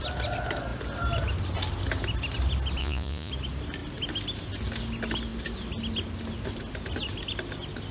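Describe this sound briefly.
Ducklings peeping faintly in short high cheeps that come in bunches, with the odd tap of bills pecking feed off a metal basin.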